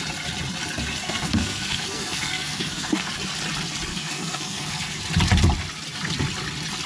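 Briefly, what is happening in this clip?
Steady rush and slosh of water in a bass boat's livewell as bass are grabbed out of it and tossed overboard, with a few short knocks and a cluster of low thumps and splashes.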